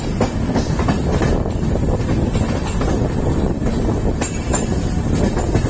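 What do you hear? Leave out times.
Indian Railways passenger train running along the track, heard from beside the coach.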